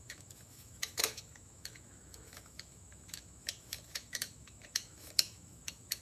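Screwdriver turning the worm screw of a hose clamp, giving a string of small, irregular metal clicks and ticks.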